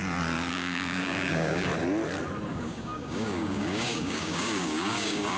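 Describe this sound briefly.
Several motocross bikes racing, their engines revving up and down in quick, overlapping pitch swings as the riders open and close the throttle.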